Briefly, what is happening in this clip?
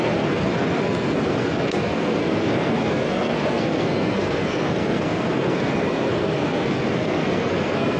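Steady rushing of a river running high after recent rain.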